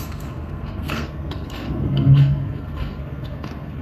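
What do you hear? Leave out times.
Bites and chewing of crisp, sugar-buttered toast.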